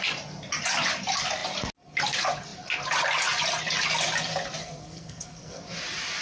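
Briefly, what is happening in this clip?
Wet sponge wiping grout haze off a mosaic tile wall.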